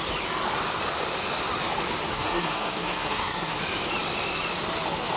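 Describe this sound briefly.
Radio-controlled pro trucks racing on a dirt oval track, their motors making faint whines that rise and fall as they pass, over a steady rushing noise.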